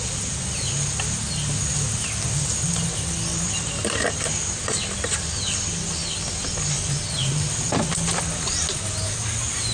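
Cooking oil poured from a large plastic bottle into a wok, then the bottle's plastic cap handled with a few sharp clicks and the bottle set down with a knock about seven and a half seconds in. Under it a low steady rumble, with insects buzzing steadily and birds chirping.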